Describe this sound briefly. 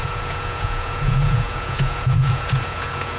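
Trading cards being handled on a table.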